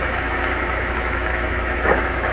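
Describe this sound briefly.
Curry-seasoned chicken pieces sizzling in a hot pot: a steady hiss with a couple of small crackles, over a low hum.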